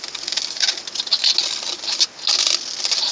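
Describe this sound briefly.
A rag scrubbing and wiping vinyl boat upholstery panels with vinyl cleaner, in repeated spells of quick rubbing strokes with scattered sharp clicks.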